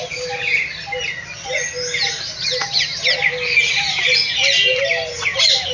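Many small birds chirping and twittering together: a busy run of quick high chirps with shorter, lower call notes beneath them. One sharper chirp stands out near the end.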